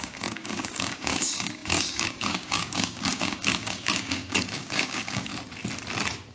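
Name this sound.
knife cutting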